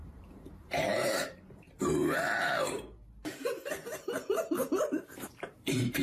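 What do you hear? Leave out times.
A woman burping loudly, several separate long burps.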